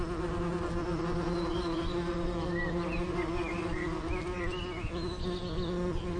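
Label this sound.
bee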